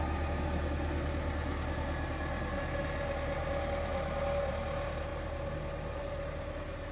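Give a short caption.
Engine of a vehicle towing a boat trailer driving past.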